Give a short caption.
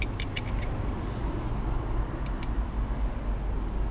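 Steel spanner clinking against a motorcycle brake caliper.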